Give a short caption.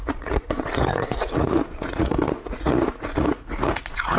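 Hard clear ice being bitten and chewed close to a clip-on microphone: a dense, continuous run of sharp crunches and cracks as the ice breaks between the teeth.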